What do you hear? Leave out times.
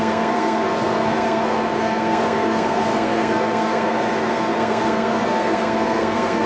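A steady hum made of several constant tones over a faint hiss, unchanging throughout.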